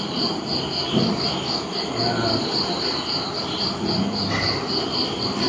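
A cricket chirping faintly in an even, steady pulse, about four chirps a second, with faint chewing as someone eats.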